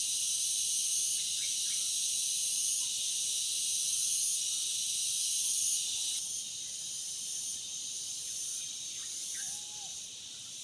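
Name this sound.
insects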